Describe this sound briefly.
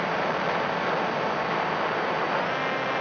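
Electric motor and propeller of a Sky Surfer RC foam glider running in flight, a steady whine over a rush of wind on the onboard microphone.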